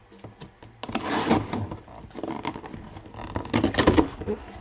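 A cardboard shipping box being cut and torn open with a pocket knife: the flaps are ripped open in two rough spells of tearing and rustling, about a second in and again near the end.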